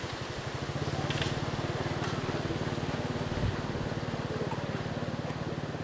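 A steady low mechanical hum with a fast, even pulse, like a motor running at idle, growing slightly louder about half a second in. A few faint clicks sound above it.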